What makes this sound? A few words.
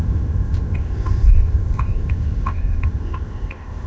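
turn signal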